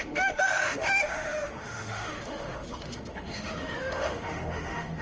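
Roosters crowing and clucking, several calls overlapping, loudest in the first second or so and again a little after the middle.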